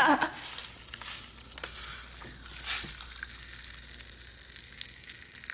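Pop Rocks popping candy crackling faintly in the mouth: an irregular sizzle of tiny pops.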